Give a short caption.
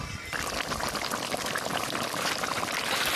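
Thick pork curry bubbling in a wok over a wood fire.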